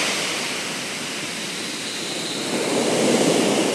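Ocean surf washing onto a sandy beach: a steady rushing that eases off, then swells again about three seconds in.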